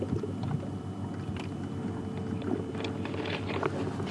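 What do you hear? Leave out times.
Safari vehicle's engine running steadily with a low hum, with scattered sharp clicks and knocks over it.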